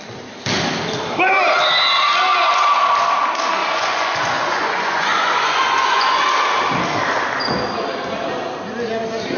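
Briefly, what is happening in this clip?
Volleyball match in a gym hall: sharp hits of the ball off hands, arms and floor, echoing in the hall, among the shouts and cheers of players and spectators.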